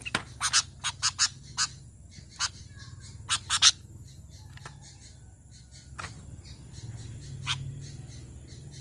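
Caged sooty-headed bulbul (kutilang) giving short, sharp call notes: a quick run of about eight in the first four seconds, then two single notes later on.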